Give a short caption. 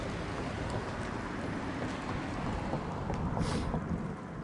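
Wind on the microphone and water washing against a boat's hull, over a faint steady low hum from the boat's engine.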